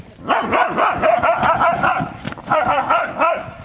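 Dogs yipping and barking excitedly in play, in two noisy stretches: one starting about half a second in, the other near the end.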